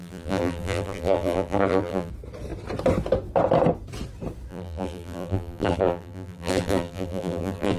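Rummaging in clear plastic storage drawers and bins: a series of irregular knocks, clacks and scrapes of hard plastic. Near the end, thin wooden craft blanks knock together as they are handled and stacked.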